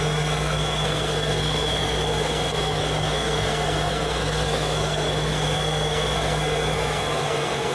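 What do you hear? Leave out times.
Kinetic K5000 CNC plate drilling machine running with a steady hum and a steady high whine.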